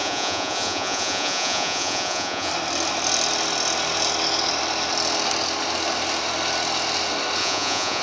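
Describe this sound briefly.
Distant John Deere 6215R tractor's six-cylinder diesel engine and McConnell flail hedgecutter running steadily while cutting a hedge: a constant machine hum with a hiss on top.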